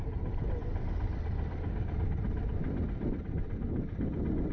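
Motorcycle engine running steadily while riding, with wind rumbling on the microphone.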